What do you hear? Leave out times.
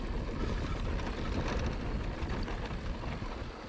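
Scor 4060 Z ST electric mountain bike ridden on a rough dirt trail.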